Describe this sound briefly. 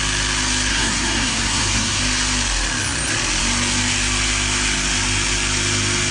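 Jigsaw cutting a curve through a wooden board, its motor and blade running steadily.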